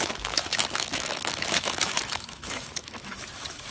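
A candy wrapper crinkling as it is unwrapped by hand: a quick run of small crackles that thins out about halfway through.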